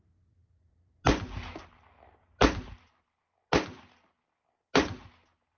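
Five rifle shots from a scoped Ruger 5.56 rifle, fired in quick succession a little over a second apart, each followed by a short echo that dies away.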